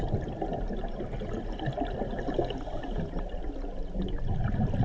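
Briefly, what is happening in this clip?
Scuba divers breathing through their regulators underwater.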